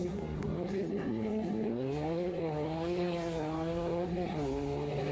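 Porsche 964 RS's air-cooled 3.6-litre flat-six heard onboard at rally pace, its pitch climbing and dropping several times as it accelerates, lifts and shifts gear.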